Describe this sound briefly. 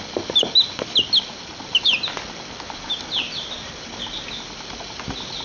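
Baby chicks peeping.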